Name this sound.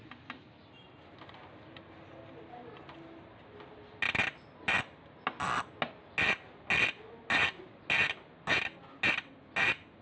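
bicycle hub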